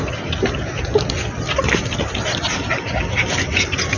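German Shepherd puppy, faint: a few short, soft whimpers in the first second or so, over low background noise.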